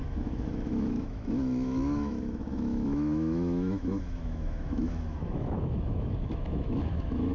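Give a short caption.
Sherco 125 enduro motorcycle engine, recorded on board, revving up and dropping back over and over as it is ridden along a dirt trail.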